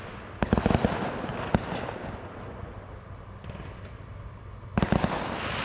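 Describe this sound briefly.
Fireworks going off.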